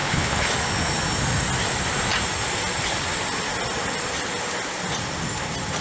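Steam locomotive standing at a platform, giving off a steady hiss with a low rumble underneath and no exhaust beats.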